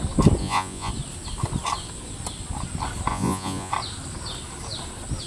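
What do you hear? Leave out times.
Puppies eating dry kibble: irregular small crunches, clicks and taps as they chew and nose the food and a metal bowl.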